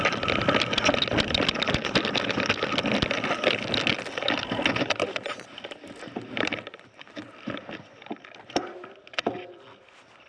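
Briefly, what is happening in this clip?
Mountain bike riding down rocky dirt singletrack: the tyres crunch and the bike rattles over rocks and loose dirt, with a steady high whine through the faster stretches.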